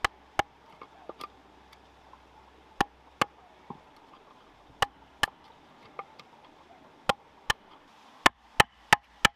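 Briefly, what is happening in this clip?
Wooden club striking the handle of a steel chisel as it cuts a notch into a green bamboo tube: sharp, irregular knocks in quick runs with pauses between.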